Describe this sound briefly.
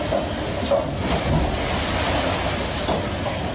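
Fishing boat's engine and deck machinery running with a steady drone, with a few sharp metal clanks and knocks as gear is worked on the steel sorting table.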